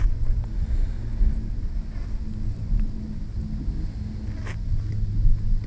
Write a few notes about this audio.
sitting with binaural mics on a hill top looking at the village, a little of moving around